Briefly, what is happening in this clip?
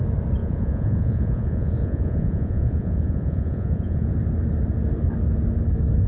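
Steady low rumble of outdoor ambience by open water.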